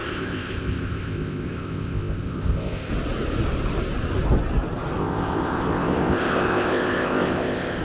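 Surf breaking and washing up the sand, with wind noise on the microphone; a stronger gust buffets it about halfway through.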